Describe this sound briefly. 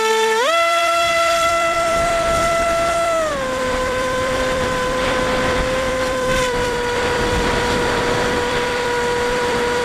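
Bixler 1's brushless electric motor and pusher propeller whining.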